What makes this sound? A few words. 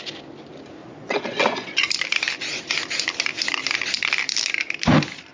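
spray paint can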